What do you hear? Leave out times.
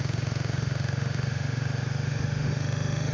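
Motorcycle engine running steadily while riding, a constant low hum.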